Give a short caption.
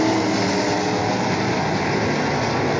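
Several dirt-track race car engines running together at low revs, a steady mixed rumble with no sharp revving.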